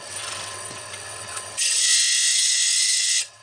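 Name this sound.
saw blade grinder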